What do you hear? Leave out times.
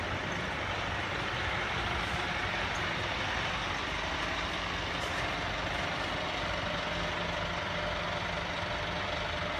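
Scania horsebox truck's diesel engine running as the truck rolls slowly past, exhausting through twin side pipes.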